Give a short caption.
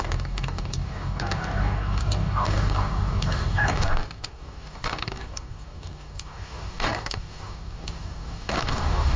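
Chickens clucking and a rooster crowing, with several sharp knocks scattered among the calls.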